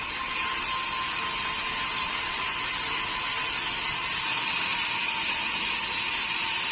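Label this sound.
band sawmill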